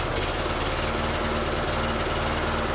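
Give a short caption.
Riding-mower engine being started.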